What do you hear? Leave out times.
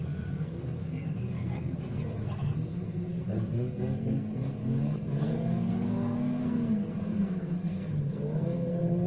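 A pack of stock car engines racing on a dirt track, several at once, their pitches rising and falling as the cars accelerate and lift off through the corners.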